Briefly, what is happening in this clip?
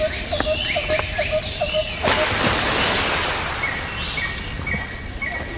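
Birds and insects calling on a wooded hillside, with short chirps repeated in steady series and higher gliding calls.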